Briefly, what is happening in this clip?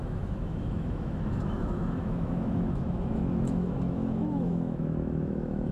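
Motor scooter running at low speed while turning in and rolling over rough ground, with a steady low rumble of engine, road and wind noise.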